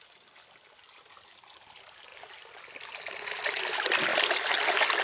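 Small, shallow mountain stream running and trickling over rocks, faint at first and growing steadily louder from about three seconds in as the microphone comes right down to the water.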